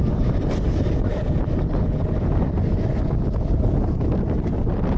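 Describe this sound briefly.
Mumbai suburban electric local train accelerating away from a station.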